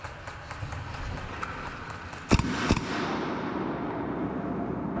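Scattered light ticks and clicks, then two sharp bangs a few tenths of a second apart about halfway through, followed by a steady rushing noise, during an airsoft skirmish.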